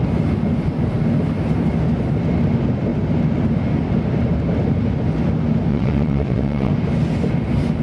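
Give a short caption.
Steady running noise inside the passenger car of an N700-series Tokaido Shinkansen train at speed: an even low rumble with a faint, high, steady tone above it.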